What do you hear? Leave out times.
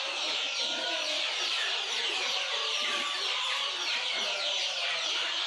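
A large flock of kampung chickens calling continuously, many short overlapping clucks and cackles.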